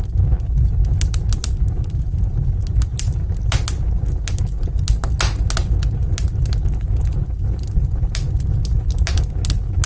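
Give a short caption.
Fireplace fire crackling: sharp, irregular pops and snaps, a few louder than the rest, over a steady low rumble of the flames.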